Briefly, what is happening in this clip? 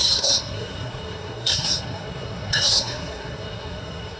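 Metal spatula scraping and clinking against a wok as beaten eggs fry in oil, about six short strokes spread over a steady low hiss.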